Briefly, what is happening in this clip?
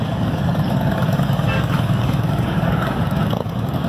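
A group of police motorcycles riding past at low speed, their engines running steadily with a dense, low rumble.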